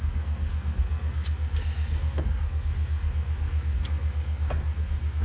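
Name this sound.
machine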